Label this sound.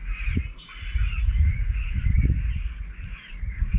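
birds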